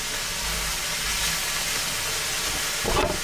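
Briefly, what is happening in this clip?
Chicken frying and sizzling in a pan, with a utensil stirring, scraping and clicking against the pans.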